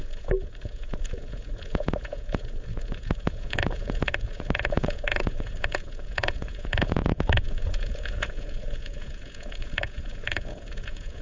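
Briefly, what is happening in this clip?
Underwater crackle of snapping shrimp on a coral reef.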